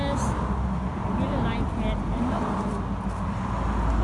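Outdoor ambience: a steady low rumble with faint, distant talk and a few short, high warbling chirps.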